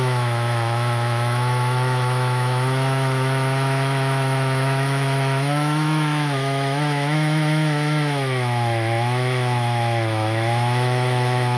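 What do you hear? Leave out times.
Stihl 025 two-stroke chainsaw being pull-started: one pull, a pause.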